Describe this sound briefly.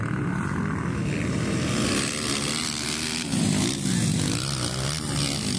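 Dirt-bike engines racing on a motocross track, revving up and down as the bikes accelerate and pass.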